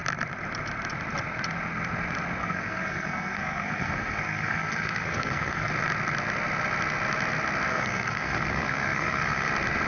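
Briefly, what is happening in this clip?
The small two-stroke engine of an ABG (Velo) VAP moped running steadily under way, growing gradually louder as the ride goes on, with a few sharp clicks.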